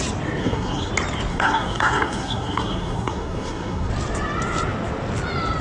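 Tennis ball bounced several times on a hard court, a handful of sharp, uneven knocks over a couple of seconds, as a player readies to serve.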